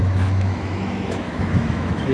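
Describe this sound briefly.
Background road-traffic noise outdoors.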